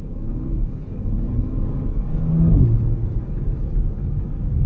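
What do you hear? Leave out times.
Twin-turbocharged 6.0-litre W12 engine of a Bentley Flying Spur Speed accelerating.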